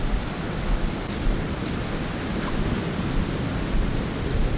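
Wind buffeting the camera microphone: a steady rushing noise with uneven low rumbling gusts.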